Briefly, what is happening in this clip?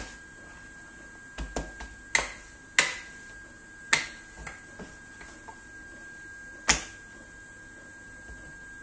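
Plastic rolling pin working dough on a plastic chopping board.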